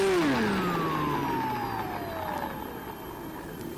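Mini Skywalker RC plane's electric motor and propeller, heard from the onboard camera: a loud steady whine that drops sharply in pitch about half a second in as the throttle is cut. A fainter, higher whine falls slowly over the next couple of seconds as the propeller winds down, leaving a steady rush of wind.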